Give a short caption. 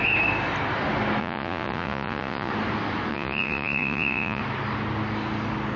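Motor oil glugging out of an upturned quart bottle into a funnel on a diesel engine.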